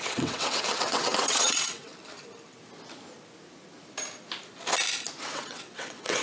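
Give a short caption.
Small metal hardware clinking and rattling as it is handled on a workbench.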